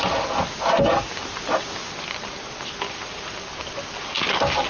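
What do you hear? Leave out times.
Irregular wooden knocks and clacks, a dozen or so spread out with quiet pauses between them, as a piece of wood is handled and set against the top of a log cabin's plank door.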